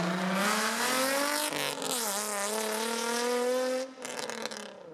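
2005 Nissan 350Z's 3.5-litre V6, straight-piped through the stock manifolds, accelerating hard as the car drives past. The engine note climbs in pitch, dips briefly about two seconds in, climbs again, then drops away sharply about four seconds in and falls in pitch as it moves off.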